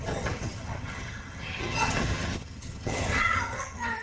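Bumps and knocks on a wooden floor, then a child's voice rising into a wavering, crying wail near the end.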